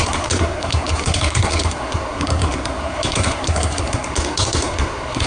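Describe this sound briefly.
Typing on a Vortex Race 3 mechanical keyboard: quick runs of key clicks in bursts, with short pauses between them.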